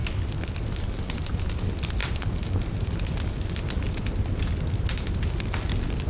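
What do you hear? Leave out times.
Fire crackling, with frequent sharp pops over a steady low rumble.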